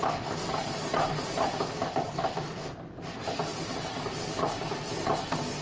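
Hand-crank spiralizer shaving a dense raw butternut squash into noodles: a continuous scraping rasp as the blade cuts, with irregular clicks and knocks from the turning crank and plastic frame, and a brief break a little past halfway.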